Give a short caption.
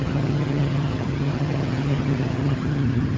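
Steady low hum of nearby motor-vehicle engines.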